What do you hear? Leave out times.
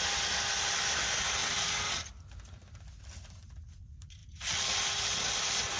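Power drill running steadily, spinning a cleaning brush through a clogged dryer vent duct to clear the lint blockage.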